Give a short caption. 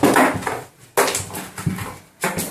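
Ping pong ball bouncing and skittering around an empty bathtub as a cat bats it, making a fast, irregular run of light clicks and taps.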